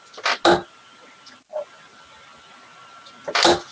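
Steel-tip darts striking a sisal bristle dartboard, a Winmau Blade 5: two short thuds close together about half a second in, and a louder one near the end.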